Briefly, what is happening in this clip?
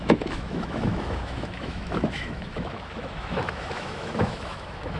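Water slapping against a fishing kayak's hull, with a dozen or so irregular short knocks and wind on the microphone.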